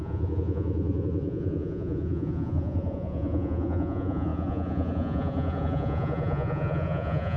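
Straight-piped 2018 Ford Mustang GT 5.0 V8 idling steadily and loudly just after a cold start. It is heard first from inside the cabin, then up close at the tailpipes.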